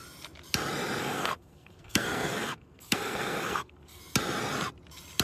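Handheld gas torch fired in five short bursts of hiss, each opening with a sharp click, as it heats and shrinks the heat-shrink butt connectors on the trailer's electric brake wires.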